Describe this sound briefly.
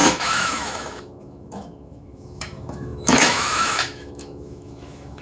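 Cordless Craftsman drill-driver backing out the two small bolts that hold a lawnmower's ignition coil.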